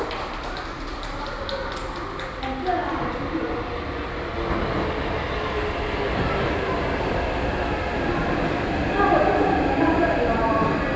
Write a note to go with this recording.
Navigation, Site staff are introduced to a group of children MRT, Sony PCM D50 + Soundman OKM II